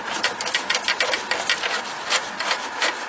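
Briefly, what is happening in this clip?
Gloved hands fitting a part onto a car engine's throttle body: many light, irregular clicks of small metal parts, with rubbing.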